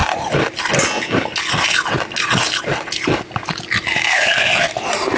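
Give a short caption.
Close-miked eating sounds of a blue ice ball: sharp crunches as it is bitten and chewed, mixed with wet sucking and slurping.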